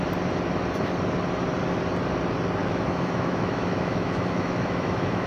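Steady mechanical drone with a constant low hum, like a running machine, unbroken throughout.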